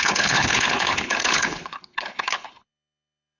Sound effects > Other mechanisms, engines, machines
Pull Chain-02
Pull-chain on a loading door mechanism
chain, gears, loadingdoor, machinery, mechanical